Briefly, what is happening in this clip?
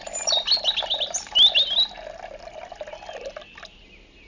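Small birds chirping.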